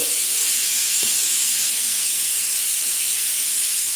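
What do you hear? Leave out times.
Air-powered Mityvac vacuum oil extractor: a few clicks as it is set going.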